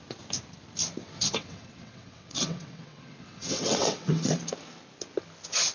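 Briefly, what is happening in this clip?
Short breathy noises from a baby held close to the phone, among scattered soft taps and handling clicks.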